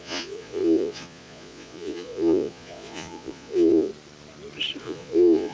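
Domestic pigeons cooing: low, rolling coos that repeat about every second and a half.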